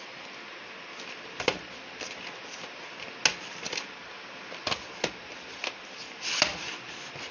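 Plastic VHS cassettes and cases being handled: a scattering of short, sharp clicks and knocks as the tapes are picked up and moved. The first is about a second in.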